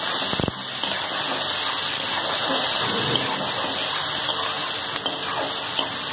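Chopped onions frying in hot oil in a metal kadhai: a steady hissing sizzle, with a spatula stirring and scraping through them.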